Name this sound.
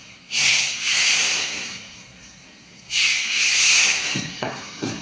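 fiber stripper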